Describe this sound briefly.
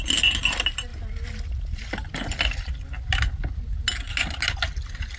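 Wind buffeting the microphone in an uneven low rumble.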